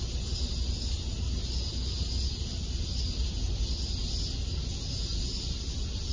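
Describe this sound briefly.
Steady outdoor background noise.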